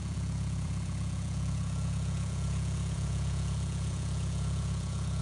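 Turbocharged Honda four-cylinder engine in a Civic idling steadily, breathing through a newly fitted Speed Factory stainless ramhorn exhaust manifold.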